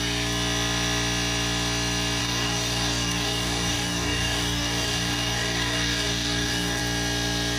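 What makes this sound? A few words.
hum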